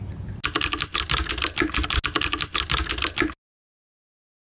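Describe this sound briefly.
Computer-keyboard typing in three bursts of rapid keystrokes.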